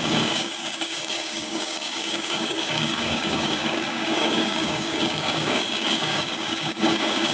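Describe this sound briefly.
Handheld 200 W pulsed fiber laser cleaning head ablating paint off a wooden board: a steady, dense crackling hiss over a constant low hum.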